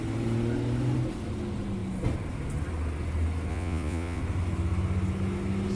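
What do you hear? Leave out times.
Bus engine running, heard from inside the passenger cabin.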